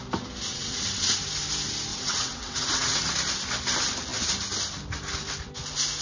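Aluminium foil crinkling and rustling in irregular crackles as sheets are spread over a baking tray of ribs and pressed down around its edges.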